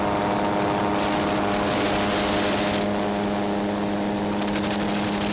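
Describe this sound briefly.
Gyrocopter engine and propeller running at a steady, unchanging pitch in flight, with the rush of wind over the open cockpit mixed in.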